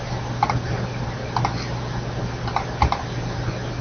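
A computer mouse clicking four times, about a second apart, each click a quick double tick of the button going down and up, over a low steady hum.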